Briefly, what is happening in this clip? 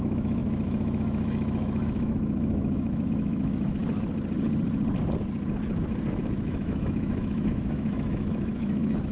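Outboard motor of an aluminium fishing boat running at a steady speed while the boat is underway, a loud constant engine hum without changes in pitch.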